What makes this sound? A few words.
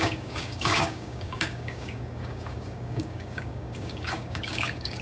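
sponge squeeze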